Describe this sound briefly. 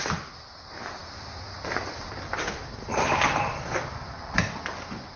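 Footsteps and scuffs on an old, debris-strewn wooden floor: scattered knocks and creaks.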